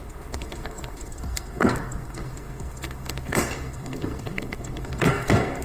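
Sharp clicks of the clips on a 2017-or-later Ford Super Duty chrome door handle cover as it is pried off the door: one about 2 s in, another about 3.3 s in, then two close together near the end as the cover separates.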